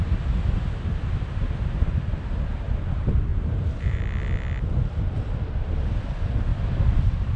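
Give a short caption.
Wind buffeting the harness-mounted GoPro's microphone during a paraglider flight, a steady rough rush.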